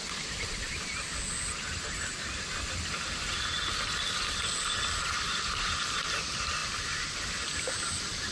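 Steady outdoor background of a wildlife chorus with a low rumble underneath, and a faint high buzz that comes and goes three or four times.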